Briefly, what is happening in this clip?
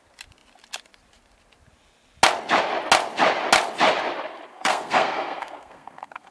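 AR-15 rifle firing in quick semi-automatic shots, each shot trailing off in an echo. There are two strings of rapid shots.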